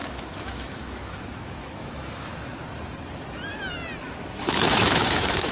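Feral pigeons suddenly taking off, a loud flurry of flapping wings lasting about a second, near the end; just before it, a brief run of high chirps.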